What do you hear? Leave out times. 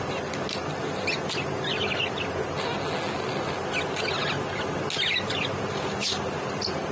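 Pet budgerigar chattering softly: scattered short chirps, clicks and warbles, with a few louder chirps here and there.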